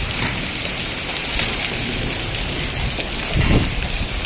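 Steady rain shower falling, a hiss of drops with scattered sharp ticks of individual drops striking. A brief low rumble comes about three and a half seconds in.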